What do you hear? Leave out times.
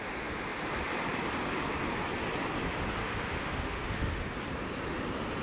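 Small sea waves breaking and washing up a sandy beach: a continuous surf hiss that swells and eases as the waves come in, with wind buffeting the microphone.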